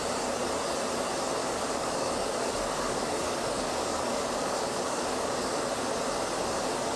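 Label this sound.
jet aircraft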